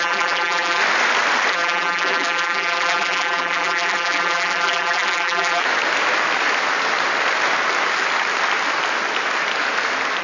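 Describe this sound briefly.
A large audience applauding steadily.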